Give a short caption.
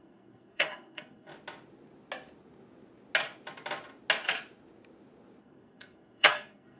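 Metal kitchen tongs clinking against a broiler pan and a slow cooker as chicken wings are picked up and dropped in one at a time.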